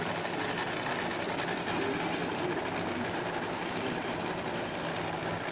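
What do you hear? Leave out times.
Nitro-burning Funny Car engine idling, loud and steady.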